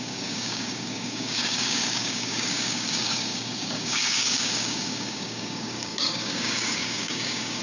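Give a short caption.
Diced chicken and onions frying in a hot wok, sizzling steadily.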